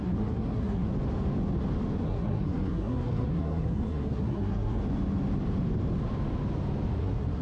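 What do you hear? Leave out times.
Bass boat's outboard motor running at speed, a steady engine note over wind and water rush.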